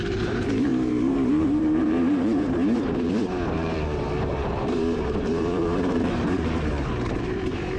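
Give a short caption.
2016 Yamaha YZ250X two-stroke dirt-bike engine under hard riding, its revs rising and falling constantly as the throttle opens and closes.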